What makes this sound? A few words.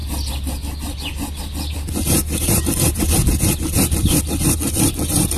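rooster, grater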